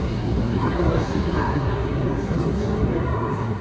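Indistinct background voices over the steady hum of a busy railway station.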